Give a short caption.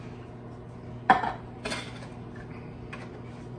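Kitchenware clatter: a metal can emptied into a glass bowl and set down on the counter.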